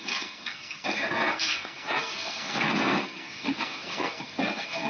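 Baby Asian elephant blowing irregular breathy puffs of air through its trunk, with some short low grunts, as it nuzzles a soft toy; the strongest puff comes about two and a half seconds in.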